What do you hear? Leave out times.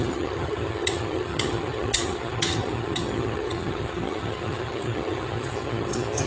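Wire whisk beating chocolate cake batter in a stainless steel bowl, its wires clicking against the metal now and then, over a steady low hum.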